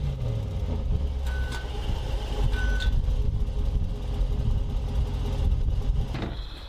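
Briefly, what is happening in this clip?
Supercharged 5.0-litre V8 of a Range Rover Sport SVR heard at the exhaust, running and revved several times, its pitch rising and falling.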